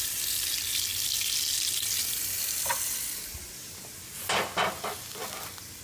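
Cold tap water running over hot AEB-L stainless knife blades fresh from tempering, a steady hiss that dies away about three seconds in. A few sharp knocks follow about a second later.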